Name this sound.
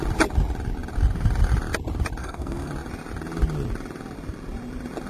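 RC helicopter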